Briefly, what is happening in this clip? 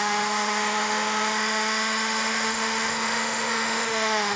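Racing kart engine heard onboard through a lap.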